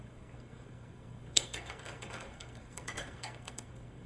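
One sharp snip of hand wire cutters closing through the motion sensor's lead wires, about one and a half seconds in, followed by a string of light clicks and rattles as the tool and cut wires are handled.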